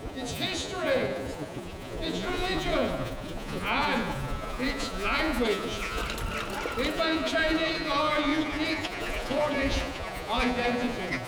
High Cross, Truro Cathedral, Truro, Cornwall, UK - St Piran's Day
Recorded with a shotgun mic.